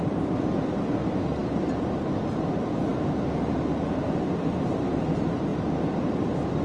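Airbus A319 cabin noise in cruise flight: a deep, even rush of airflow and engine noise.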